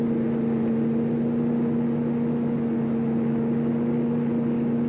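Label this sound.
submachine gun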